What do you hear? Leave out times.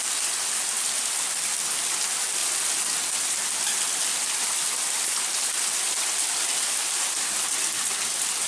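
Steady heavy rain, with many small drops ticking on a nearby surface.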